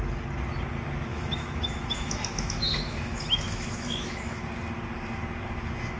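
A small songbird singing a short phrase of quick high chirps and a brief trill, from about one and a half seconds in to about four seconds in, over a steady low outdoor rumble.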